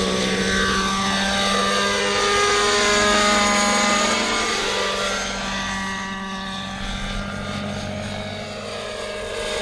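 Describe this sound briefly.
Radio-controlled model helicopter flying, its engine and rotor whine running steadily.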